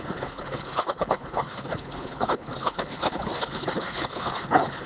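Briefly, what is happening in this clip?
A parcel's packaging being torn open and handled by hand: irregular crackling and rustling throughout.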